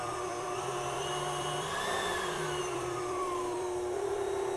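Electric kitchen mixer running steadily, mixing pumpkin bread batter of eggs, pumpkin and almond flour, with an even hum and a faint whine that wavers in pitch.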